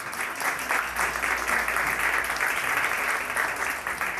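Audience applauding: many hands clapping together, starting suddenly and fading away near the end.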